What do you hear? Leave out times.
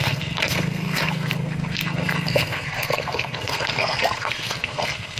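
Bare feet squelching and sloshing in soft wet mud and shallow muddy water, with scattered small clicks and splats.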